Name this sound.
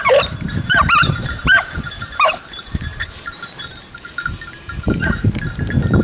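hounds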